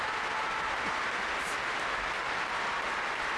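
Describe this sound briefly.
Large concert audience applauding, a dense, even clapping that holds steady after the orchestra and singers have stopped.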